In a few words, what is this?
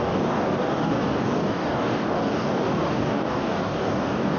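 turnstone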